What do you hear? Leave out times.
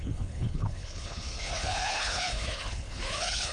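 FPV racing quadcopter's brushless motors and props whining, the pitch rising and falling in arcs as the throttle changes, over low wind rumble.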